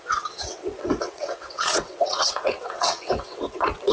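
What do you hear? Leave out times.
Chewing and crunching of fries and a fried chicken fillet sandwich close to a clip-on microphone.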